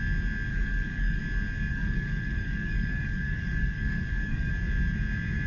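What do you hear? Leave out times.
A stationary electric multiple unit idling at the platform: a steady high-pitched whine over a low steady hum, with no change in pitch or level.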